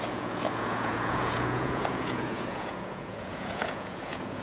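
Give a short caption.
Nissan GT-R R35's twin-turbo V6, breathing through a straight-piped Armytrix exhaust, running steadily at low revs as the car creeps along. Scattered sharp clicks and crackles sound throughout.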